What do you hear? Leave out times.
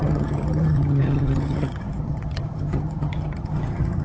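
Lyric Graffiti electric bike's motor whining under low wind and tyre rumble while it is ridden.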